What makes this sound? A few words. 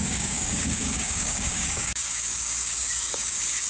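thunder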